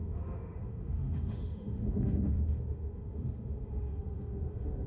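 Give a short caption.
Inside an SBB S20 regional train carriage.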